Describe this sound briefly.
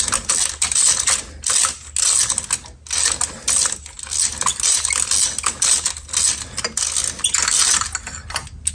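Socket ratchet clicking in rapid repeated strokes as an old spark plug is unscrewed from the engine.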